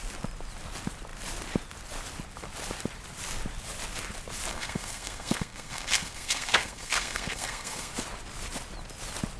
Soundscapes > Nature
footsteps marshy ground 1
walking in May in the marshy fields of the island of Foula. Recorded with a zoom H5